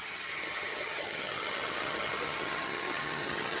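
Tefal Air Force 360 Light Aqua cordless stick vacuum with its wet-mop head running steadily over a floor, suction and mopping at once: an even whirr with a thin high whine.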